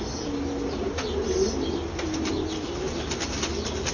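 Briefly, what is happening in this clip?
Domestic pigeons cooing continuously, several birds' low warbling coos overlapping. Faint high chirps repeat throughout.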